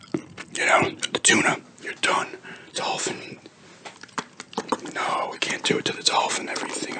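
Close-miked whispering, broken by many short sharp clicks of gum being chewed.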